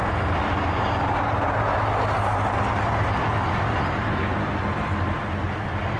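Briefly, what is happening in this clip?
Canadian Pacific diesel-electric locomotives running as they haul a grain train past, giving way to the steady rolling of covered hopper cars on the rails.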